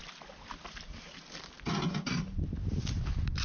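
Wheelbarrow with a child aboard being pushed along a wet gravel track: its wheel rolls and crunches over the stones, with footsteps. The rolling grows louder about halfway through, with a few knocks near the end.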